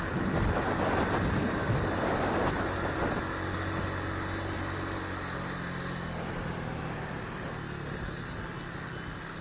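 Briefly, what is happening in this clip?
Suzuki Raider 150 FI motorcycle's single-cylinder engine running at road speed.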